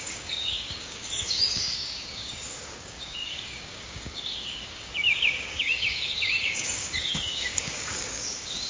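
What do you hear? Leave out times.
Songbirds singing: scattered short chirps and trills.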